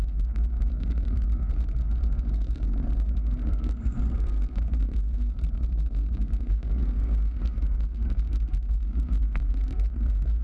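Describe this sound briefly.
Wind buffeting the microphone of a camera carried on a moving bicycle: a loud, steady low rumble, with many small clicks and rattles from the tyres on gravel.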